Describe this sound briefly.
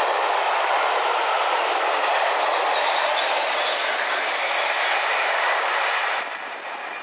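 Class 66 diesel locomotives hauling a passenger railtour through a station at speed. The engine noise swells as the train approaches and passes.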